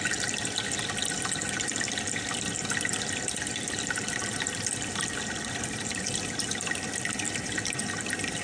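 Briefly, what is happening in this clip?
Aquarium water trickling and bubbling steadily, with a constant fine patter of small drips and splashes.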